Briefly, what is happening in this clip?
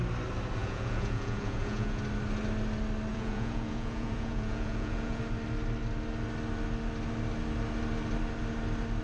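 Old John Deere tractor's engine running under way, heard from inside its cab.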